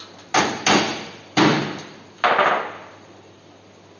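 Four sharp blows struck on a washing machine's sheet-metal cabinet and drum assembly, each ringing briefly, the last one a quick double hit.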